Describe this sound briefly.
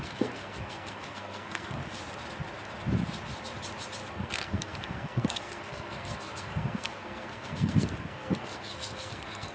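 Watercolour paintbrush strokes rubbing softly over paper, with a few soft knocks scattered through, over a faint steady hiss.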